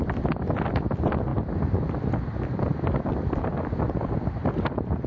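Strong storm wind buffeting the phone's microphone: a loud, uneven, gusty rumble with constant crackling.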